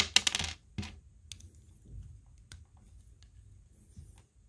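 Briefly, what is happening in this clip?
Small plastic Lego pieces clattering and clicking as they are handled.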